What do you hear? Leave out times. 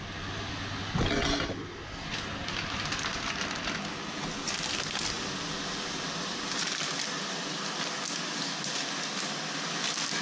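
A thin pancake frying in a steel pan over a gas hob, with a steady sizzling hiss.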